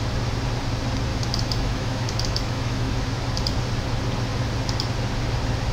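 Computer mouse clicks, often in quick pairs, coming every second or so, over a faint steady low hum.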